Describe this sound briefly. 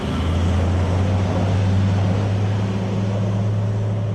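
Heavy gritting truck's engine running steadily under way, with loud road and spreader noise over it.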